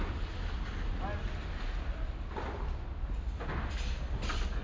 Münzfernsprecher Maybachufer 13 - maybachufer, marktaufbau
09.09.2008 8:40
am münzfernsprecher, marktaufbau
Berlin, Germany, 9 September 2008